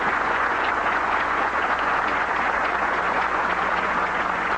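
Audience in a hall applauding: a dense, steady clapping.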